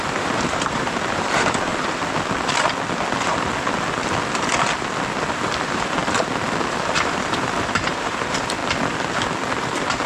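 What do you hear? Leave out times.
Steady rain hissing on the ground and a metal roof.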